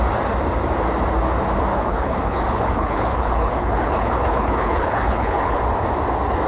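Steady rumble and hiss of highway traffic on a snow-covered road, with vehicles including a tanker truck passing close by.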